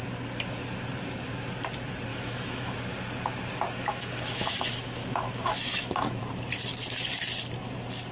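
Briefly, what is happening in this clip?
Pre-soaked rice being tipped into a pot of boiling water.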